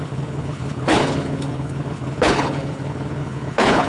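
Heavy hammer blows from a maul striking the front of a car at its airbag crash sensor: a light knock near the start, then three hard strikes about a second and a half apart. The airbags do not go off.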